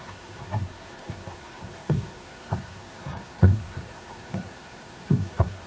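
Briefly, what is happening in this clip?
Small waves slapping against the hull of a sit-on-top kayak floating at sea.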